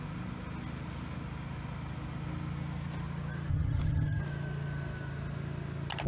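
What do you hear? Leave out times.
A faint low hum.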